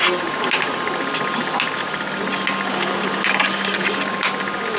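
Hard plastic model-kit parts clicking and tapping as they are handled, about eight short sharp clicks spread irregularly, the loudest about four and a half seconds in.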